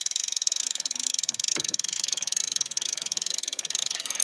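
Hand-crank winch on a tilting boat trailer clicking rapidly and evenly as it is cranked, letting the tilted trailer bed down level. One dull knock comes about two seconds in.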